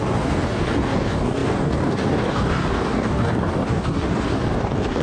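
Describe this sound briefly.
Heavy wind noise on the microphone at highway speed, with the Kawasaki Ninja ZX-10R's inline-four engine running underneath.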